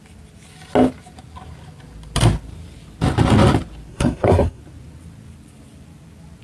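PVC pipe pieces being set down and shifted on a wooden tabletop: several short hollow knocks with a brief slide, stopping a little after four seconds in.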